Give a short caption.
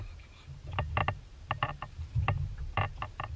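Low rumble of wind and water around a small aluminium boat at sea.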